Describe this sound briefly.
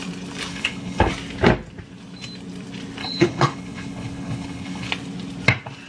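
Silicone spatula knocking and scraping against a nonstick frying pan while flipping and pressing a fried egg: several sharp knocks.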